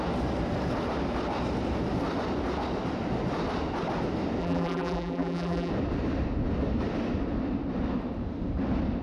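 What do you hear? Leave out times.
A Kintetsu 9020 series electric train pulling away from the platform.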